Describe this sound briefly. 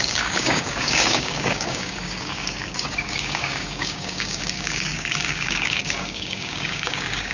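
Water from a garden hose spraying onto potted plants and soil, a steady hiss and splash.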